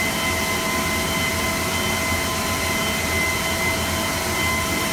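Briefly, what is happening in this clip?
CNC cutting machine running: a steady whine of several fixed tones over a low hum.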